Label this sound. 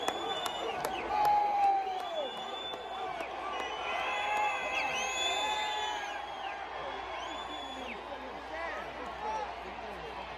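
crowd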